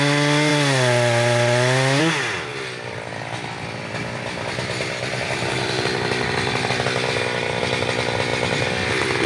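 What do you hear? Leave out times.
Echo Timberwolf two-stroke chainsaw cutting a large red oak log.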